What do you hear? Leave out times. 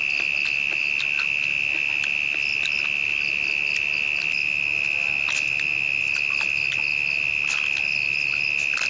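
Rainforest insect chorus.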